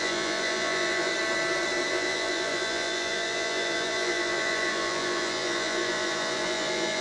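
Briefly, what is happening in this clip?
Superkart's two-stroke engine at racing speed, heard from onboard and played through a TV speaker.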